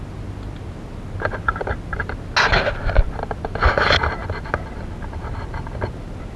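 Handling noise: scattered light clicks and scrapes, with two louder rustling scrapes about two and a half and three and a half seconds in.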